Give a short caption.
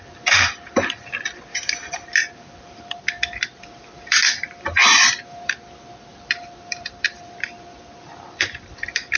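Irregular small clicks and taps of plastic model railway coach parts being handled and taken apart: the chassis with its wheelsets, tiny screws and a small screwdriver knocking against one another and the table.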